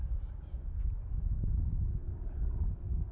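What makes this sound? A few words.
golf club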